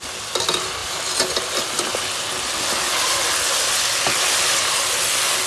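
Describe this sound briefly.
Potatoes and cauliflower sizzling in oil in a wok as they are fried dry, with a spatula stirring and knocking against the pan.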